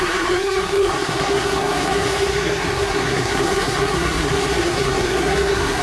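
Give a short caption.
ZMR250 FPV quadcopter's brushless motors and propellers, heard from the onboard camera, whining steadily with several close tones that waver slightly in pitch as the throttle changes.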